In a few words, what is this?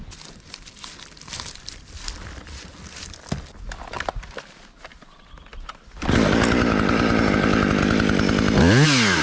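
chainsaw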